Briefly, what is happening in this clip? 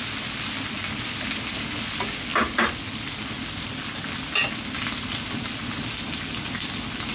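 Mixed vegetables (pumpkin, green beans, bitter melon and okra) sizzling in hot oil in a pan while being stirred.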